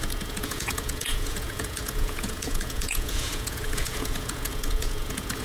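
Typing on a computer keyboard: irregular, fairly quiet key clicks, with a couple of louder clicks about a second in and about three seconds in.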